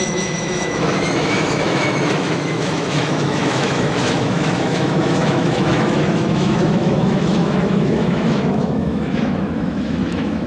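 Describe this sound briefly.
Lockheed U-2S Dragon Lady's single F118 turbofan jet engine in a low flypast. A high whine comes first as it approaches.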